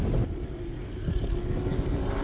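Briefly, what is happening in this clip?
A field of Trans Am V8 race cars running hard on the track, engines revving up and down through the gears as they accelerate and pass. The sound changes abruptly a few times as the footage cuts between spots around the circuit.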